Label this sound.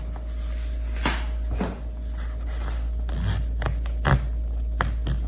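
hair dryer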